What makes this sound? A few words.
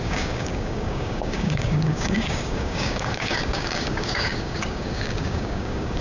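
plastic spoon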